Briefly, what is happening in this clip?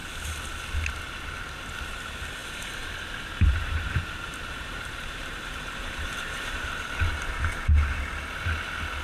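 A Yamaha sport ATV being towed by rope up out of a ditch, jolting over rough ground: a few dull low thumps and rumbles.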